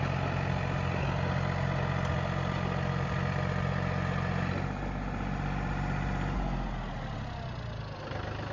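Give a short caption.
John Deere compact tractor's diesel engine running steadily as the tractor drives past.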